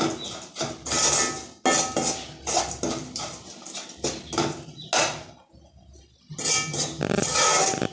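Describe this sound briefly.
Slotted metal spatula scraping and stirring a crumbly ground coconut-spice masala around an aluminium kadai as it fries, in repeated strokes.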